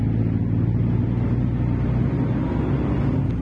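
An engine running steadily, a deep even hum with no change in pitch.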